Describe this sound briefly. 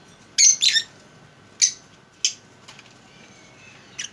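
Caged Alexandrine parakeets giving short, shrill calls at irregular intervals.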